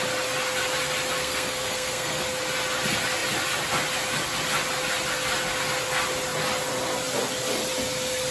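Dog-wash station's blow dryer running steadily, air rushing from the hose nozzle over a wet dog's coat, with a steady hum from the blower motor.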